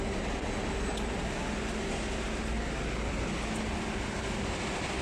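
Steady city background noise: a continuous low hum and rumble from surrounding traffic and machinery, with no distinct events.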